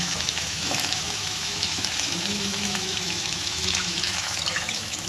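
Chicken pieces sizzling in hot oil in a non-stick pan: a steady frying hiss with a few faint clicks.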